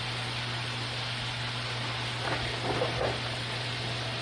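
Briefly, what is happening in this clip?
Meat sizzling in a frying pan: a steady hiss.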